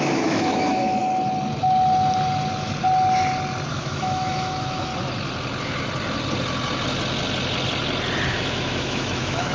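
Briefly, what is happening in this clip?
A 6.6 L LBZ Duramax V8 turbo-diesel in a 2007 Chevrolet Silverado 2500HD revving hard and easing off in three long surges as the truck tries to climb out of a steep pit.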